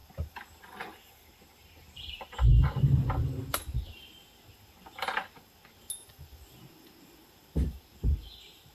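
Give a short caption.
Outdoor yard ambience with faint, scattered bird chirps, broken by a few low thumps and rustles.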